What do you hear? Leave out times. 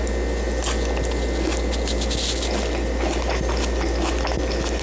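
A person chewing and biting food close to the microphone: many small wet clicks and light crunches scattered throughout, over a steady low hum.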